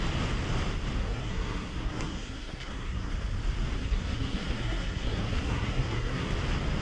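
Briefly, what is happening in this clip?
Wind blasting the microphone over the rush and splash of water under a Bic Bamba raceboard sailing through chop.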